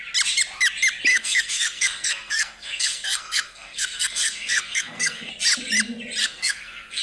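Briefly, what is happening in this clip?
Baby budgerigar chick cheeping.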